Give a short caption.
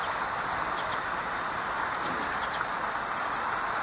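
Scattered short, high chirps of Eurasian tree sparrows over a louder, steady rush of background noise.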